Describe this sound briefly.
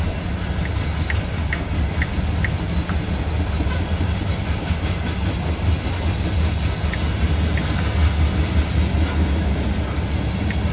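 The cars of a loaded coal train rolling past: a steady low rumble of wheels on rail, with scattered light clicks.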